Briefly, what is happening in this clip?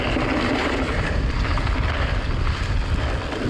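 Wind rushing over the camera microphone and mountain-bike tyres rolling fast over a dirt trail, with a few sharp knocks as the bike hits bumps.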